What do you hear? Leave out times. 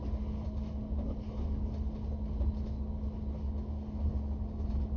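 Inside a London double-decker bus.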